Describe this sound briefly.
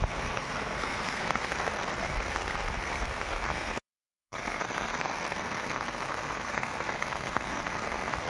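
Heavy rain falling steadily on flooded streets, a dense even hiss.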